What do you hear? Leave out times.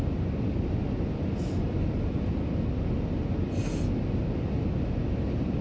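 Steady road and engine noise inside a moving car's cabin. A few brief clicks.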